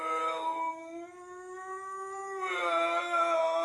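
An adult's drawn-out mock-crying wail: one long, unbroken howl held at a steady pitch, growing louder in its last second or so.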